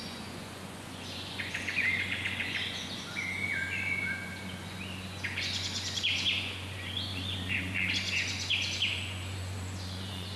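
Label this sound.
songbird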